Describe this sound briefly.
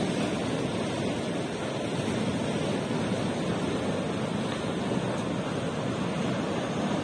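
Water gushing out through a concrete sluice gate, a steady loud rush of churning whitewater.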